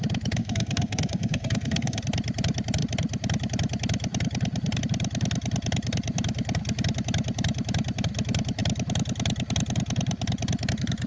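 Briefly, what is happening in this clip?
2008 Big Dog Pitbull chopper's 117 cubic inch S&S V-twin engine idling, with a steady, even exhaust pulse.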